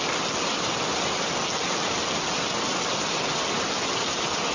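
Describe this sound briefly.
Heavy rain falling steadily, a dense even hiss without a break.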